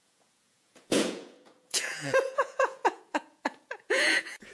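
A balloon bursting with one sharp bang about a second in, then a person laughing in a run of short loud bursts.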